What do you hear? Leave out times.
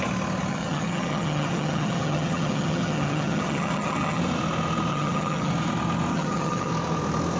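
JCB 3DX backhoe loader's diesel engine running steadily as the machine works.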